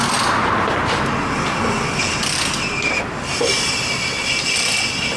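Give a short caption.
Ratchet wrench clicking in several short bursts as a car engine is turned over slowly by hand, with its camshaft and rockers turning.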